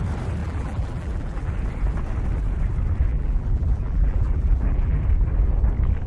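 Snow and rock avalanche rumbling, a deep continuous rumble with a rushing hiss over it, growing louder from about one and a half seconds in.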